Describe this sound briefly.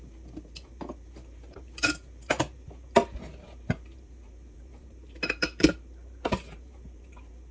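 Metal tongs clinking against a large glass jar as sliced vegetables are lifted in, in irregular sharp clinks with a brief glassy ring, some coming in quick clusters.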